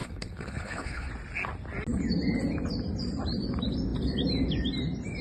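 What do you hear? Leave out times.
Small birds chirping and singing.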